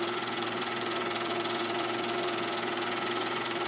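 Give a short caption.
Steady whirring and clatter of a film projector running, with a constant hum and an even level throughout.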